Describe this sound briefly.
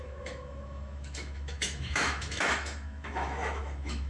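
Hand tools being handled, with light metallic clinks.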